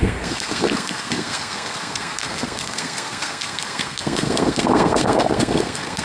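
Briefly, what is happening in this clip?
Footsteps walking over dry fallen leaves on a dirt path: a run of light crunches and clicks.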